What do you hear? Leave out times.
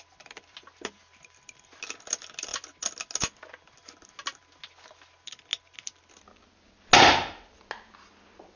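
Metal parts of an AK-105 rifle being handled and fitted back together after a rear sight rail install: scattered small clicks and rattles.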